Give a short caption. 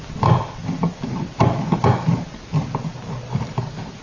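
Screwdriver turning out the mounting screw of an electrical outlet from its wall box: a run of faint scratchy ticks and scrapes of metal on metal.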